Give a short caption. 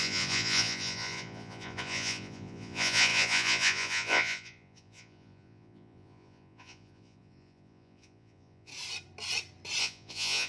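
Flat hand file rasping along the edge of a steel shovel blade, sharpening it stroke after stroke.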